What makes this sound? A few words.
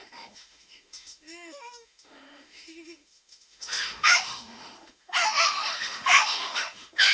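dog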